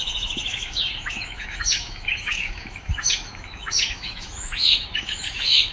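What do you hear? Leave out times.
Spring birdsong: several songbirds singing and chirping at once, their calls and trills overlapping throughout.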